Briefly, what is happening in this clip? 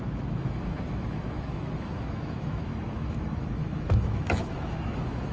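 CAF Urbos tram door being opened.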